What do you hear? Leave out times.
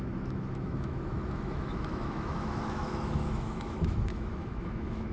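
Steady low rumble of a car's engine and tyres on the road, heard from inside the moving car's cabin.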